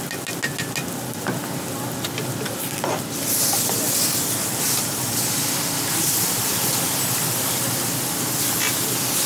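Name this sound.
griddle frying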